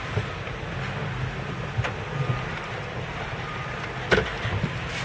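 Car moving slowly, heard from inside the cabin: a steady low engine and road rumble, with two short clicks about two and four seconds in.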